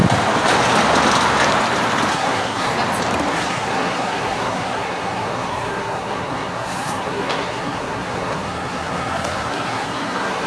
Soundscapes > Urban
Pioneer Square Seattle 2025-03-21 14.13.07
Recorded this with my Shure mic one spring day in 2025
Cars, City, Intersection, Karabegovic, Nurko, Public, Recoded, Seattle, Street, Traffic, Urban